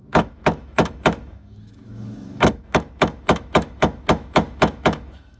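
A hammer tapping on metal tools at the seized tailgate strut bolt: sharp taps, four, then after a short pause a steady run of about ten, roughly three a second.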